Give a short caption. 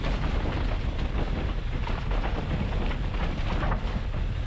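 Wind rushing over the microphone of a camera riding on a mountain bike down a rocky dirt trail.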